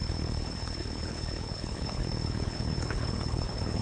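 Lecture-hall room tone: a steady low hum with a thin, steady high-pitched whine running through it, and a faint click about three seconds in.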